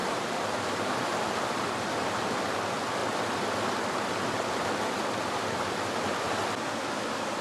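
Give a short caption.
Waterfall rushing steadily, an even wash of water noise with no other sound over it.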